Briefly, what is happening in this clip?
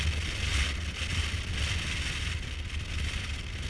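Kawasaki Versys 1000 with its inline-four engine running at a steady road speed on a dirt road, mostly heard as wind rushing and buffeting on the microphone, with the engine and tyres on the gravel underneath.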